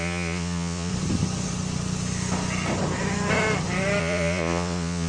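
Rambouillet sheep bleating in a pen: one bleat at the start, then several more in quick succession from about two and a half to four and a half seconds in, over a steady low rumble.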